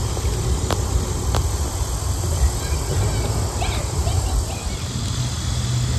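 Steady high-pitched drone of insects singing in the swampy woodland along the bayou, over a low rumble, with a few faint clicks early on.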